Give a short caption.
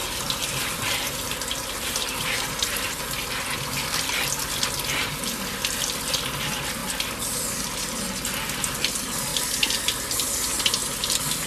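Water from a pull-down kitchen faucet running steadily, splashing over strawberries in a plastic colander.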